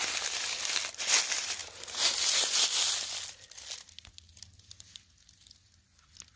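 Footsteps crunching through dry fallen leaves and twigs, then the walking stops about three and a half seconds in, leaving only faint rustles and a few small clicks.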